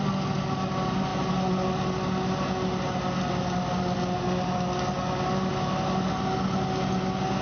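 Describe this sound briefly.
Tractor engine running steadily under load, driving a trailed forage harvester that is chopping standing maize, the harvester's drive adding its whirr to the engine's drone.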